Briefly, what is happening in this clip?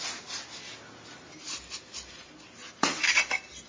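Quick runs of scraping and clinking as dry cement mix is worked into a metal hydraulic-tile mould with a scoop and by hand, in two bursts.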